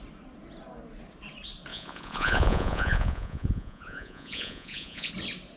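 A group of mynas flushing off a bird table all at once: a loud burst of wing flapping about two seconds in, lasting over a second, with short sharp calls around it. A sudden take-off of the kind the uploader suspects a predator or a cat is causing.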